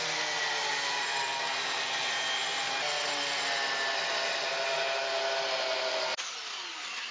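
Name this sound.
angle grinder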